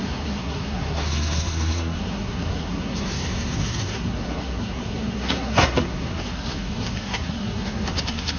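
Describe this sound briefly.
Metalworking by hand on a workshop floor.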